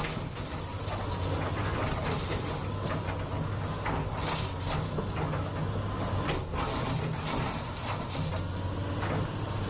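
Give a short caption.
Tracked hydraulic excavator's diesel engine running steadily as its bucket breaks down a concrete block wall, with repeated sharp cracks and knocks of breaking concrete and falling rubble.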